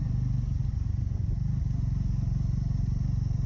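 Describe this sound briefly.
Motorcycle engine running steadily at low speed, with occasional knocks and rattles as the bike rides over a rutted dirt road.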